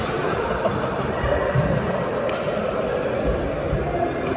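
Badminton rackets striking a shuttlecock in a rally: sharp cracks, one at the start and three more about a second apart in the second half, over a steady background of voices.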